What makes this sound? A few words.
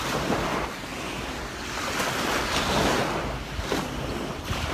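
ocean waves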